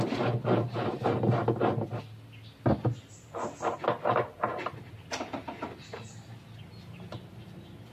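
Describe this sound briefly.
Clattering and scraping of hands and tools at the pulsator hub of a top-loading washing machine as its fixing nut is worked loose.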